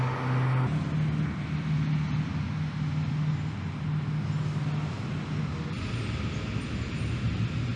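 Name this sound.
vehicle engine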